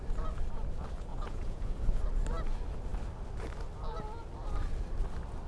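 A flock of geese honking from open water, many short calls scattered and overlapping, over a low rumble of wind on the microphone.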